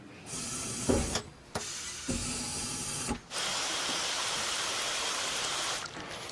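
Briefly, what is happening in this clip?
CNC milling machine cutting under a coolant spray: a loud, steady hiss of spindle and spraying coolant that comes in runs.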